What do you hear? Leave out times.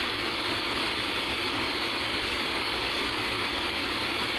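Steady hiss with a low rumble on an open conference-call line, unchanging throughout; the recording has a sound-quality fault that its uploader could not explain.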